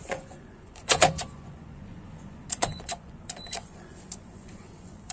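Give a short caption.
Sharp metal clicks and clinks of a socket and the head of a Craftsman V20 cordless powered ratchet being fitted and worked on a car wheel's lug nut, with a couple of short bursts of the ratchet's motor straining against the tight nut. The ratchet cannot turn the nut, which it has reached its limit on.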